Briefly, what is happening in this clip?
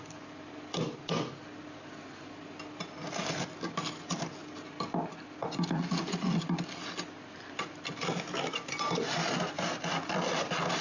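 Metal spoon scraping thick frost off the inside wall of a freezer, rasping in fast strokes, in runs broken by short pauses.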